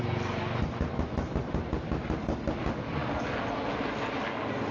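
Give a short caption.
Attack helicopter flying by.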